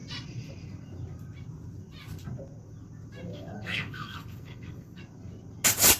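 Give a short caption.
Budgerigars settling to roost, giving a few short warbling chirps.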